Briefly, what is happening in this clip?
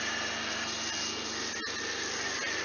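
Pressure washer spraying snow foam through a foam lance: a steady hiss of spray over a constant whine from the machine, louder at times as the lance sweeps across the panels.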